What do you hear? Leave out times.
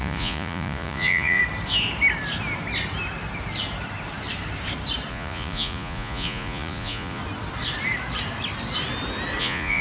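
Small birds chirping.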